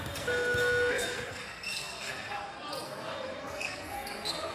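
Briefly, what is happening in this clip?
Echoing gymnasium sounds: basketballs bouncing on a hardwood court again and again amid indistinct voices in a large hall.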